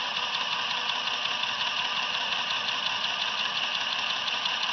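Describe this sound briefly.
Irit mini electric sewing machine running steadily, stitching fabric with a fast, even chatter of the needle.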